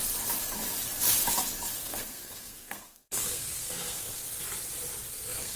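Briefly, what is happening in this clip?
Potato slices sizzling in hot oil in a frying pan while a spatula scrapes and turns them, with a few clicks of the spatula against the pan.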